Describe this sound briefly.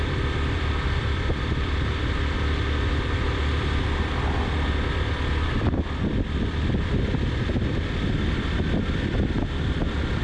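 A vehicle engine runs steadily with a constant low hum and road noise as it drives along.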